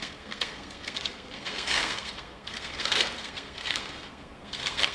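Packing wrap crinkling and rustling as it is pulled off a paramotor propeller blade, in several louder bursts about two, three and five seconds in.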